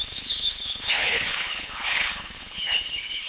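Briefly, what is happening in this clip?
Mixed wild animal calls: high whistling chirps and short pitch glides.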